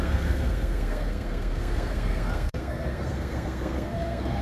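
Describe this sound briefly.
Busy outdoor ambience: indistinct voices over a steady low rumble.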